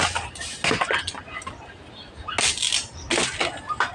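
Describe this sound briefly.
A bolo (machete) chopping a dry wooden pole: a series of sharp, irregularly spaced cracking strikes, about six hard blows with lighter knocks between.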